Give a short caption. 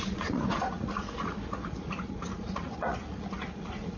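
A dog missing much of her lower jaw eating kibble from a plate on a tile floor: faint scattered clicks and licking as she works the food with her tongue.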